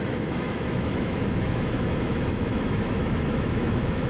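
Car air-conditioning fan blowing hard, a steady rush of air in the cabin of a car idling in park.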